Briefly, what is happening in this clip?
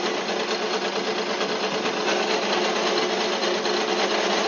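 Metal lathe running as a cutting tool turns down a steel trolley axle tube: a steady machining noise over the hum of the machine.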